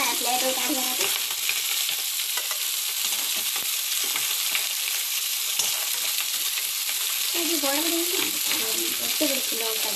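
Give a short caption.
Pumpkin-flower fritters in rice batter frying in hot oil in a steel kadai: a steady sizzle, with a few clicks and scrapes of a metal spoon turning them in the pan.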